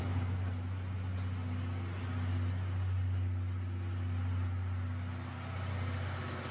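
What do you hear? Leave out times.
Steam-hauled passenger train rolling slowly past: blue 14-series coaches go by with a steady low hum and a few light wheel clicks.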